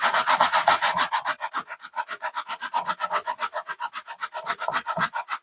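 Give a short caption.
A hand-held cutting tool scraped quickly back and forth across a G10 slingshot frame, cutting a band groove deeper.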